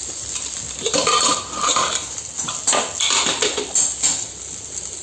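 Metal spatula knocking and scraping against a steel kadai while stirring cumin seeds frying in oil, a run of clatters from about a second in to about four seconds in.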